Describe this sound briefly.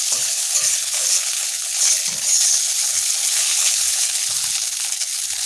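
Leftover rice being stir-fried in an iron karahi, sizzling steadily, while a steel spatula scrapes and knocks against the pan.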